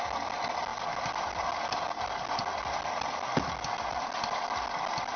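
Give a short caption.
Oil-change drain pump running steadily as it sucks used engine oil out of a marine diesel's crankcase through a hose.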